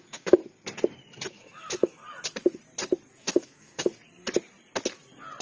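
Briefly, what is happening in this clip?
Small hatchet chopping the thick rind off a raw jackfruit.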